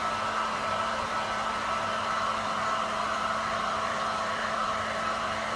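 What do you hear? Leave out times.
Steady whirring air noise from a small electric blower motor, with a constant low hum.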